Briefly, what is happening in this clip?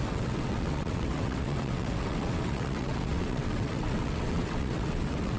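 Water rushing steadily through a cascade.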